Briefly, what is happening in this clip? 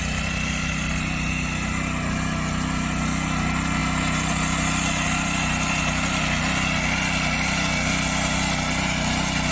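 Power weeder's small engine running steadily under load while its rotary tines till soil.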